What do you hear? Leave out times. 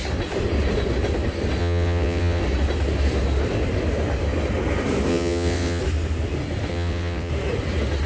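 Freight train cars rolling past, a steady heavy rumble with the clickety-clack of wheels over the rail joints.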